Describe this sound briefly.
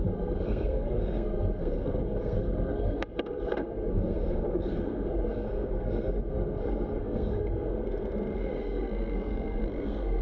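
Steady rumbling ride noise from a stem-mounted GoPro on a road bike climbing slowly.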